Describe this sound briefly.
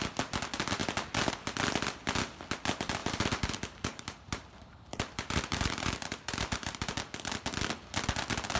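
Ground fountain fireworks hissing steadily as they spray sparks.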